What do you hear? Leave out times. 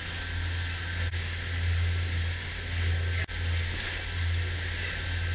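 Crew boat engines running hard at cruising speed: a loud, steady low drone with water rushing along the hull.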